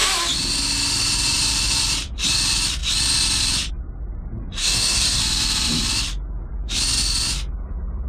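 Cordless drill boring into the brick and concrete oven base in five stop-start bursts of motor whine, each lasting half a second to two seconds. The bit is snagging on a plastic bag left inside the hole, and the drill jams after the last burst.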